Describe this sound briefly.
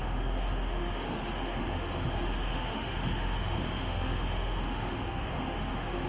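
Two coupled Class 185 diesel multiple units drawing into a station platform and passing close by: their underfloor Cummins diesel engines running and the wheels rumbling on the rails, with faint steady whining tones.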